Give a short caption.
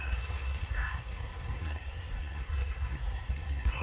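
Short animal calls.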